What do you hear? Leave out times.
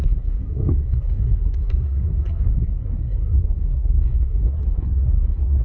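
Honda Accord V6 heard from inside the cabin while driving: a steady low engine and road rumble.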